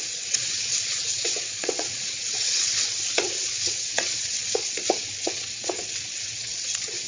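Arborio rice frying in hot fat in a heavy saucepan: a steady sizzle, with irregular scrapes and taps as the grains are stirred to coat them in the fat.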